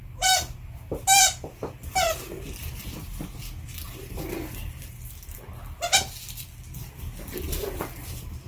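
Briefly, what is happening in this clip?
A squeaky green plush dog toy squeaking as a small dog bites and tugs it.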